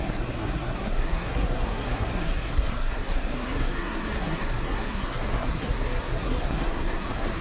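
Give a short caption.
Walt Disney World monorail running along its beam, heard from inside the car.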